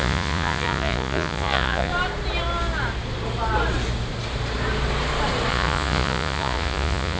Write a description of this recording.
Walking in a small alley, Traffic Sound